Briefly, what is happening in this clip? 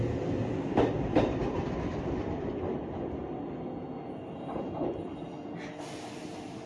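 Izuhakone Railway Sunzu Line electric train running past.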